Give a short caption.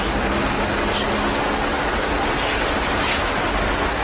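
Insects chirring in a steady high-pitched trill.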